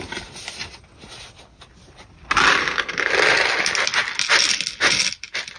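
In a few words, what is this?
cat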